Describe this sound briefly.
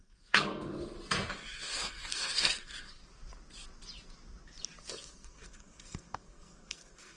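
Soft, sticky sounds of bread dough being pulled by hand from a metal basin and pinched off into balls.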